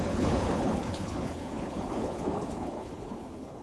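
Thunder rumbling over a steady rain hiss, fading out near the end.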